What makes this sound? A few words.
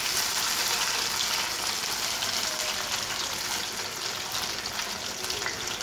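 frying fish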